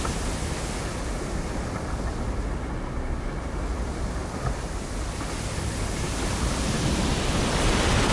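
A steady rushing noise with no separate bangs, dipping a little in the middle and swelling again near the end before it cuts off suddenly.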